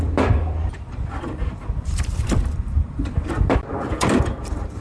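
Stainless-steel lid of a Pit Boss portable propane grill shutting with a metallic clunk about half a second in, followed by several more sharp metal knocks and clatter of the lid and grill.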